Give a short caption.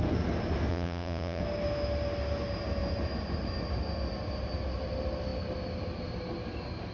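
Hankyu Kyoto Line electric train heard from inside the car as it slows.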